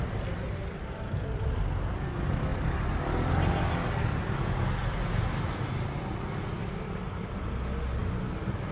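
Steady road noise from riding a motor scooter in traffic, with engine and wind rumble, growing louder about two and a half to three and a half seconds in.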